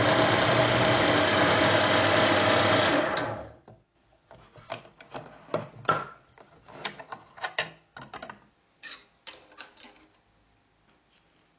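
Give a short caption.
Scheppach DP18Vario benchtop drill press running and drilling, a steady motor whine over cutting noise.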